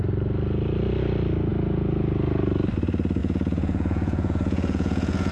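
Off-road motorcycle and quad engines running at low revs close by, a steady rapid pulsing, with the engine note changing abruptly about two and a half seconds in.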